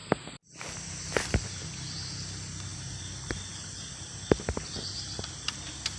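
Steady high-pitched chorus of insects chirring in the vegetation, with a few faint, sharp clicks scattered through it.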